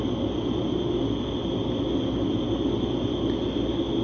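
Steady air-conditioning hum with a thin, constant high whine inside an enclosed observation-wheel capsule.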